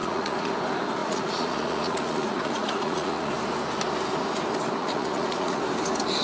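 Steady cabin noise inside an Airbus A340-600 airliner in flight: a constant rush of air and engine drone with a steady hum.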